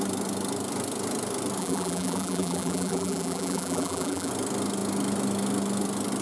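Cub Cadet 1170 lawn tractor's single-cylinder 17 hp Briggs & Stratton engine running steadily under load while mowing grass, with the hum of the mower deck underneath.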